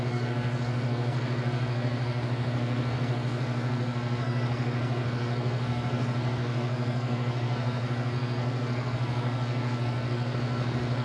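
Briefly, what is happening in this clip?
Creality Ender 3D printer running mid-print: a steady mechanical hum from its fans and motors as the print head lays down the part.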